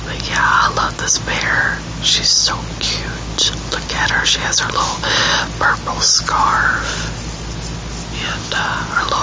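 A person whispering, breathy with sharp hissing s-sounds.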